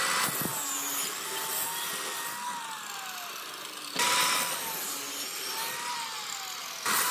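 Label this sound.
power saw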